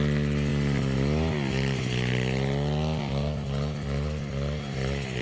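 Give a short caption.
Turbocharged single-cylinder pitbike engine of a drift trike, revved up and down again and again in quick waves over a steady underlying engine note.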